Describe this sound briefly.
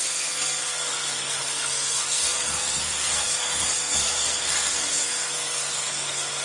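Grinder with a grinding wheel grinding metal.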